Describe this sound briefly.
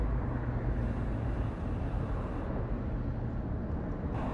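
Road traffic and wind on the microphone heard from a moving bicycle: a steady rush of cars passing on the adjacent road.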